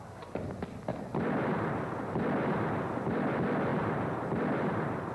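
Staged musket fire: a few sharp cracks, then about a second in, a sudden loud, dense crackling din of shots.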